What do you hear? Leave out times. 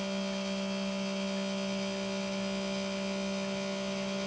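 Steady electrical hum: one low tone with a buzzy stack of overtones, unchanging in pitch and level throughout.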